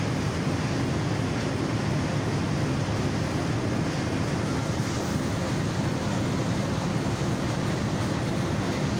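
Corrugated cardboard production line running, with its beater stacker stacking board sheets: a loud, steady, even machine din with no separate knocks standing out.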